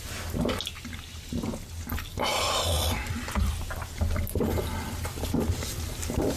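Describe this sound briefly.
Cola drunk straight from a plastic bottle.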